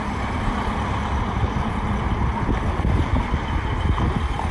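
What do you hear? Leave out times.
1929 Ford Model A pickup's four-cylinder engine running as the truck drives off across the lot.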